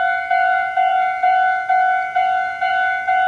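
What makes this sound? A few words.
level crossing bell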